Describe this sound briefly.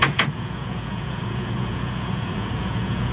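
Shinkansen 500 series high-speed train running at speed: a steady rumble and low hum.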